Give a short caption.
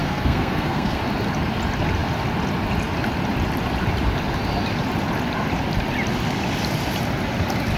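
River water flowing over shallow stones at the bank: a steady, even wash of moving water.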